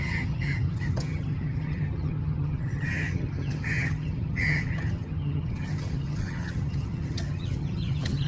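A crow cawing in short calls: three quick caws near the start and three more about three to four seconds in, over a steady low rumble.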